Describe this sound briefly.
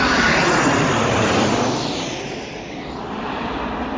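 Twin-engine jet airliner on final approach passing low overhead.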